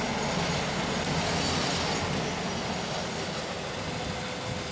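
Small diesel shunting locomotive running as it moves a rake of passenger coaches along the track: a steady engine rumble mixed with the rolling of wheels on rail, with one sharp click a little over a second in.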